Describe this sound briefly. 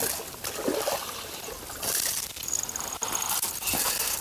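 Water sloshing and trickling at the shore, with scattered clicks and a few low knocks, as a hooked bluefish is brought in from the water.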